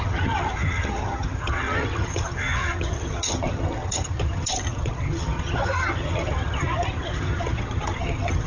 Utena, Lithuania, another kids playground
Quarantine is still in action in Lithuania, however people are people and kids playgrounds are full of kids. Sennheiser ambeo headset recording.